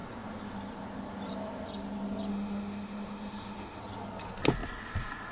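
Low steady hum of a car interior, then a single sharp click near the end with a softer knock just after, as the lid of the shift knob's presentation box is pulled off.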